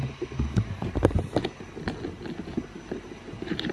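Handling noise and footsteps as a handheld camera is carried across a room: irregular light knocks and rubbing, with a low rumble for the first second or so.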